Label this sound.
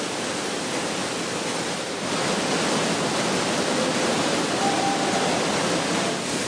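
waterfall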